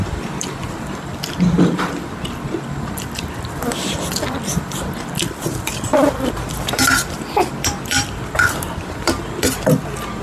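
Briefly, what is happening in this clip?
Metal spoon clinking and scraping against a stainless steel plate as food is scooped up, in scattered, irregular sharp clicks.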